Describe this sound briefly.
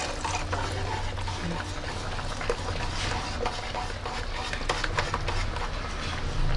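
A spoon stirring cornstarch slurry into a simmering sweet and sour sauce in a metal wok, with liquid swishing and small scrapes and taps of the spoon on the pan as the sauce thickens.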